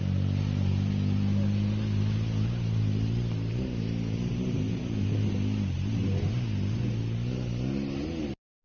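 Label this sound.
car engine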